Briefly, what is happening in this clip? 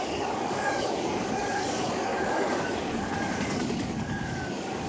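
A CSX double-stack intermodal train's well cars rolling steadily past at trackside, wheels clacking over the rail joints in a steady loud rumble. A short high wheel squeak repeats at an even pace throughout.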